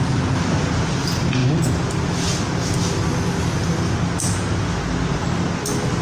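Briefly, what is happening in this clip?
Hair-cutting scissors snipping a few times, sharp short clicks, over a steady low hum of room noise.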